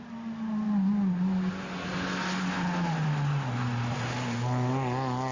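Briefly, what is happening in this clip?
Suzuki Swift rally car engines accelerating hard past.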